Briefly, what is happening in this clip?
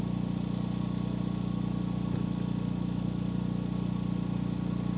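An engine idling steadily.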